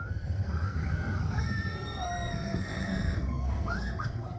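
Mine-train roller coaster rumbling along its track, with several riders screaming and whooping over the rumble.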